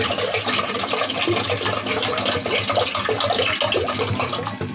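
Tap water running into an aluminium cooking pot as it fills, a steady splashing rush that fades near the end.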